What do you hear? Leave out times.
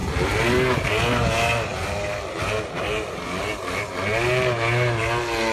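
Gas-powered 3D aerobatic RC airplane's two-stroke engine and propeller, its pitch repeatedly rising and falling as the throttle is worked through low, slow manoeuvres.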